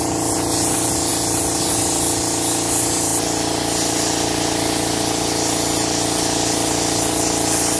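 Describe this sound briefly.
Small electric compressor switching on and running with a steady hum while a spray gun hisses, spraying a wood finish.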